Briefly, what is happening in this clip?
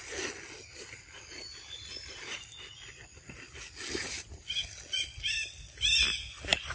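Long-tailed macaque biting and chewing a cucumber.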